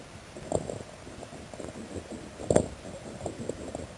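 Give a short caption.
Underwater handling noise of a camera carried by a freediver: irregular muffled knocks and low rumbles over a steady hiss.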